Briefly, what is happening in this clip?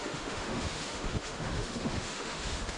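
Steady rushing of a river rapid, with wind buffeting the microphone.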